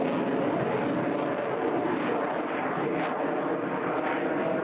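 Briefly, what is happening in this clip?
Sukhoi Su-57 fighter's twin jet engines.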